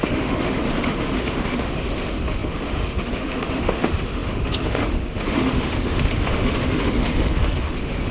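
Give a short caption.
Mountain bike rolling fast down a rocky dirt trail: tyres crunching over loose stones with many sharp clicks and knocks, under heavy wind rumble on the GoPro's microphone.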